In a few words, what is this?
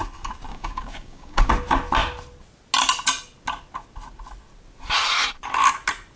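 handling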